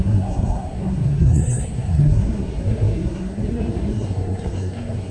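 Bushveld evening ambience: birds chirping sporadically over a steady low rumble, with a faint high note repeating about once a second.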